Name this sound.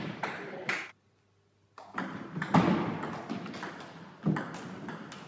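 table tennis ball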